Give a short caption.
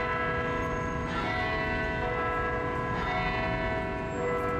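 Church bells ringing, several bells struck one after another in a continuous overlapping peal, echoing off the surrounding buildings.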